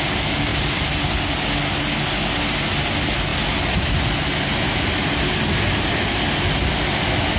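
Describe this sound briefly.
High-pressure water jets of a CSB touchless automatic car wash hissing steadily as they spray a car, over a steady low hum.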